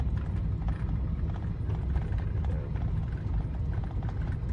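Steady low rumble inside a vehicle's cabin while driving on a snow-covered road, with a rapid, continuous clatter of clicks.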